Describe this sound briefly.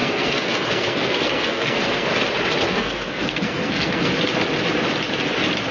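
OO gauge model goods trains running along the track: a continuous clickety-clack rattle of small metal wheels over the rail joints.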